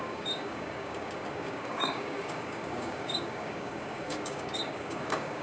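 Ride noise inside a fast-descending Dover traction elevator car: a steady rush of the car travelling down the shaft, with a faint short high beep about every second and a half.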